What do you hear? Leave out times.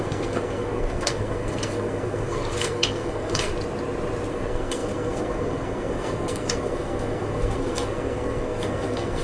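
Light metallic clicks and clinks, scattered irregularly, from hands working on a Diamondback mountain bike's handlebar and controls, over a steady mechanical hum.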